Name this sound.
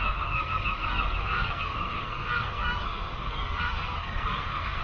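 bird flock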